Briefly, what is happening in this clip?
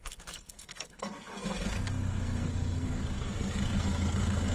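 A few light clicks.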